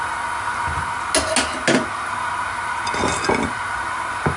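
Kitchen dishes and utensils clinking and knocking a few times while food is being handled, over a steady faint hum.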